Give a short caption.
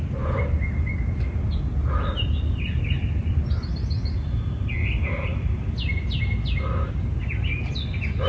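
Several birds chirping and calling over a steady low outdoor rumble.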